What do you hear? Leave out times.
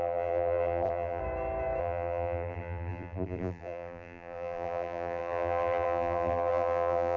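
A BNSF intermodal train passes at about 70 mph.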